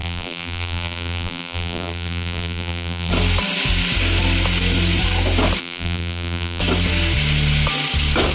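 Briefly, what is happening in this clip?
Fish and pointed-gourd masala sizzling in a kadhai while a metal spatula stirs and scrapes through it.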